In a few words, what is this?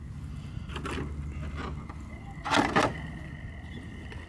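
RC car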